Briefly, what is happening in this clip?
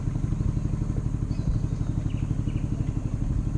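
Small boat motor running steadily with a fast, even putter, driving a wooden canoe along the river.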